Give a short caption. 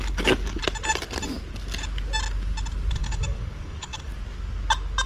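Metal detector giving repeated short beeping tones over a buried target.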